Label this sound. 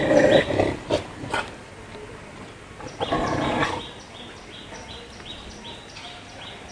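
dog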